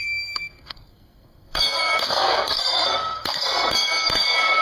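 A shot-timer start beep, then six pistol shots in quick succession, each answered by steel targets ringing; the ringing carries on after the last shot.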